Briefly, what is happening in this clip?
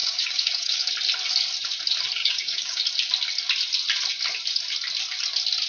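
Cassava pieces deep-frying in hot oil, a steady dense sizzle and crackle.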